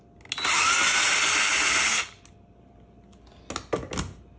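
Cordless drill-driver running for under two seconds, its motor whine rising slightly as it backs a screw out of a plastic vacuum filter housing. A few short clicks follow near the end.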